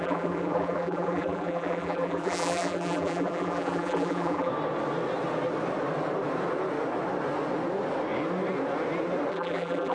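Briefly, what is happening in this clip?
A pack of two-stroke supercross motorcycles racing, their engines revving hard together.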